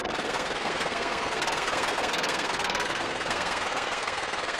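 Door-mounted machine gun firing sustained full-auto from a helicopter in flight, a steady unbroken rattle of rapid shots over the helicopter's wind and rotor noise.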